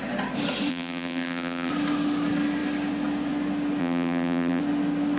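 Automatic car wash spraying water over the car, heard from inside the cabin: a steady hiss of spray on the glass and body that starts about half a second in, with a steady machine hum underneath. A sharp click comes just before the spray starts.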